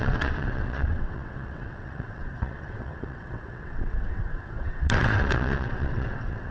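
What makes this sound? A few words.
fireworks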